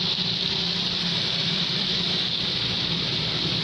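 Street traffic in light rain: a steady hiss of rain and tyres on the wet road over the low hum of passing motorcycle engines.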